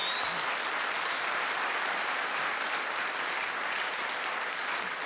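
Studio audience applauding, a steady dense clapping that eases off a little near the end.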